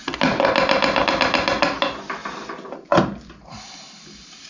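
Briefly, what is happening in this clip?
Tools and metal parts clicking and knocking during work on a moped gearbox.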